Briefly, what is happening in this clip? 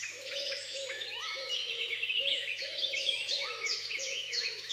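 Several songbirds singing at once, with overlapping high chirps and fast trills throughout.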